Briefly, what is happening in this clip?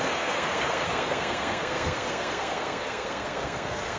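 Small waves washing up on a sandy beach in a steady wash, with wind buffeting the microphone.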